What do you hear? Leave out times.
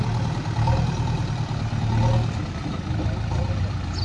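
The diesel engine of a JCB 3DX backhoe loader runs steadily as it pushes soil with its front bucket.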